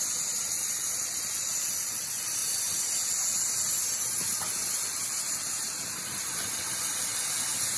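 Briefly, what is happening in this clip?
Angle grinder's abrasive disc grinding a steel axle shaft as it turns in a lathe.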